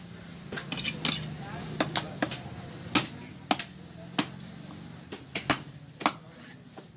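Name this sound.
knife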